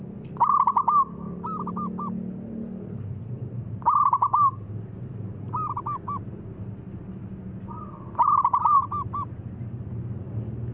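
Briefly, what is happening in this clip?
Zebra dove (perkutut) singing.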